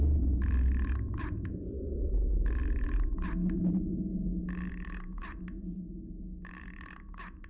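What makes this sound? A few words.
sound loop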